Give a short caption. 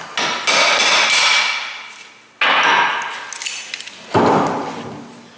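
Steel tools working a rusted, seized driveshaft U-joint.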